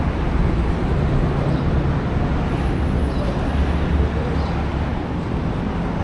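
City street traffic: a steady hum of passing vehicles and engines.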